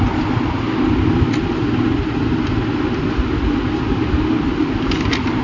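Steady low background rumble with a few faint clicks, about one and a half seconds in and near the end.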